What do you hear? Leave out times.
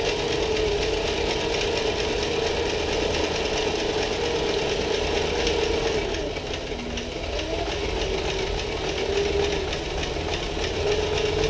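Industrial post-bed leather sewing machine stitching two leather panels together, running in a fast, even rhythm of needle strokes over a motor hum that wavers in pitch with speed.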